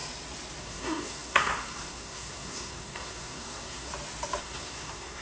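Slotted spatula knocking and scraping minced garlic out of a glass jar into a stainless steel frying pan, then stirring it through butter and onion in the pan. A few sharp clinks, the loudest about one and a half seconds in, over a faint steady sizzle.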